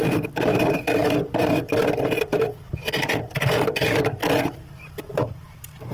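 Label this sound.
spoon scraping frost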